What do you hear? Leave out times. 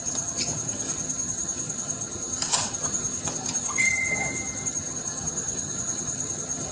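Small clicks and taps of hand wiring work as a wire is fitted to a circuit breaker terminal.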